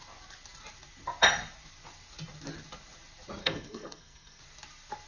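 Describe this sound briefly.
Wooden spoon stirring rice in a stainless steel pot.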